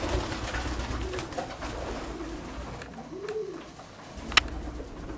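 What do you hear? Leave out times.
Saxon Lapwing and double-crested Saxon Shield pigeons cooing over and over, each coo a low call that rises and falls.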